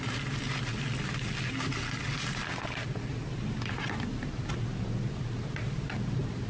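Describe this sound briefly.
Clear plastic wrap crinkling as it is folded tightly around slices of cake.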